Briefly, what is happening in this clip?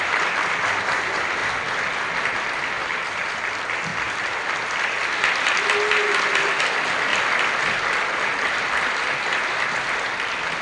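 Theatre audience applauding steadily after a ballet number.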